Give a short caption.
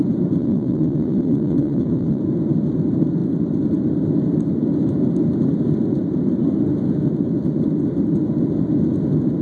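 Cabin noise of a Boeing 737's CFM56 jet engines, heard over the wing as the airliner rolls along the runway for takeoff: a steady low rumble that holds even throughout.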